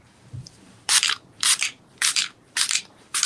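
Finger-pump spray bottle misting, five short spritzes about half a second apart.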